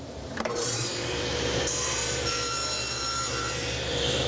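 Table saw cutting a 45° bevel along a thin wooden strip to form a rabbet miter, the blade set slightly too high so it cuts into the wood. The loud cutting noise starts suddenly about half a second in over the steady hum of the saw and runs on.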